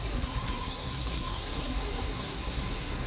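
Steady low hum with a faint high whine from a 3D printer's cooling fans running while its nozzle is hot; a light click about half a second in.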